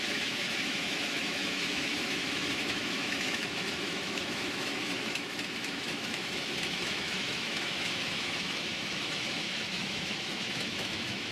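OO-gauge model trains running around a layout: a steady hiss and whirr of metal wheels on track and small electric motors, including a long train of TTA tank wagons.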